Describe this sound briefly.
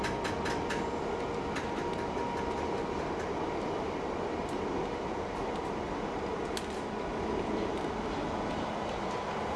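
A London Underground 1972 Mk2 stock train heard from inside the car while running at speed.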